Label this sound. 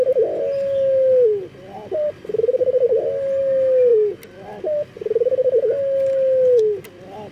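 dove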